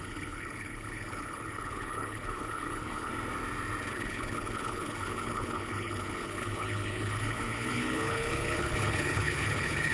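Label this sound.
ATV engine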